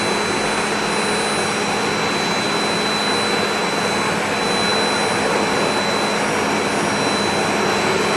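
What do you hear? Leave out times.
High-speed router spindle on an industrial robot arm running steadily as it mills a white foam block, a constant high whine over the hiss of the cutting.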